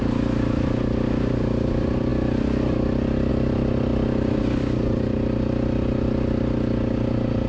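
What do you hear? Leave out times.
ATV engine running at a steady pitch, with scattered knocks and rattles from the ride.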